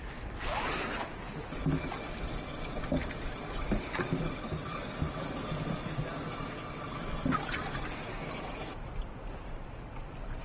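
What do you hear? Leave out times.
Water trickling and sloshing in a live-bait bucket as a small dip net scoops out a baitfish, with a few light knocks.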